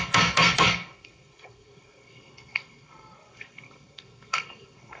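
Four sharp, loud clicks in quick succession, about four a second, followed by faint scattered clicks.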